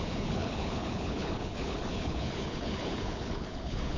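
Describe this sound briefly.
Heavy storm rain and wind on a moving car: a steady rushing noise with no breaks.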